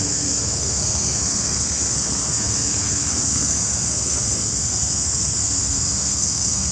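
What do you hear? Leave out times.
Steady background noise: an even, high-pitched hiss with a low rumble beneath it, unchanging throughout, with no distinct events.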